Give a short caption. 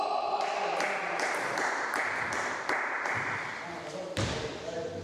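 Table tennis ball clicking off the table and rackets in quick succession during rallies, echoing in a large hall, with people's voices around.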